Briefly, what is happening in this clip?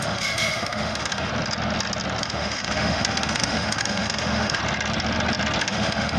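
Ford 3600 tractor's three-cylinder diesel engine running steadily under load while its 7 ft rotavator's spinning blades churn paddy stubble and dry soil.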